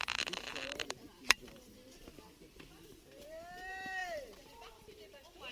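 Hikers on a grassy trail: footsteps and brush rustling, a sharp click about a second in, then a person's drawn-out call or sung note that rises and falls once, a little past the middle.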